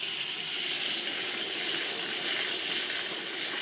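Dry pyrotechnic stars sliding as a mass against the polished wall of a spinning stainless steel star-roller drum at high speed, a steady noise with no tumbling: the stars are slipping on the smooth stainless surface instead of cascading.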